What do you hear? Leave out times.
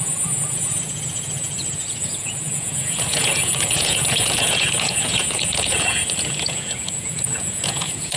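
Insects chirping in steady rhythmic pulses. Over this come bursts of rustling and a few sharp clicks from handling a fishing rod and spinning reel.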